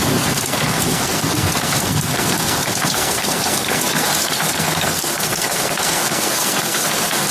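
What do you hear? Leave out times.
Steady heavy rain falling during a thunderstorm.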